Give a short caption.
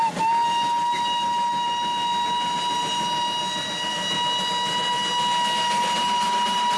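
Darjeeling Himalayan Railway steam locomotive's whistle: a short blast and two quick toots.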